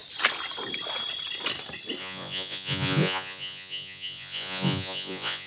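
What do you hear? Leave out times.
Night insect chorus of crickets and similar insects: several steady high-pitched trills.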